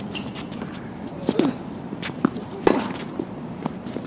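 Tennis rally on a hard court: a few sharp pops of the ball off racket strings and the court, the loudest about three seconds in.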